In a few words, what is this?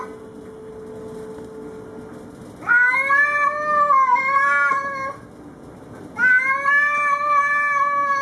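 cat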